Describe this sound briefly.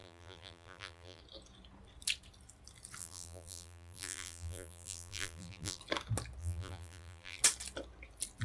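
Close-miked chewing and biting as a woman eats chicken drumsticks with rice and tomato stew: irregular sharp mouth and teeth clicks.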